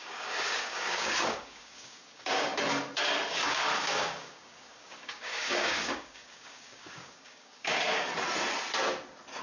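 Metal baking sheets sliding and scraping across a wooden countertop in several separate strokes, with a sharp knock near the end.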